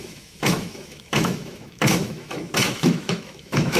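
Hammer blows on the timber shuttering of a freshly cast concrete roof slab as it is knocked loose: about seven sharp knocks, roughly one every 0.7 seconds, each dying away quickly.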